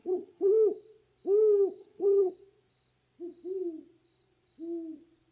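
Owl hooting: two phrases of about four hoots each, the second phrase softer. Each hoot swells and arches slightly up and down in pitch.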